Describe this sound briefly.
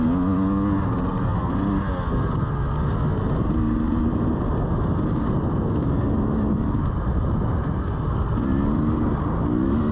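KTM EXC 300 two-stroke dirt bike's single-cylinder engine being ridden hard, its pitch climbing and dropping again and again as the throttle is worked, over a steady rush of noise.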